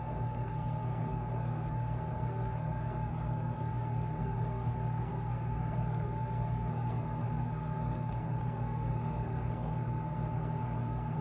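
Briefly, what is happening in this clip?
Steady mechanical hum: a constant low drone with a fainter higher tone above it, unchanging throughout.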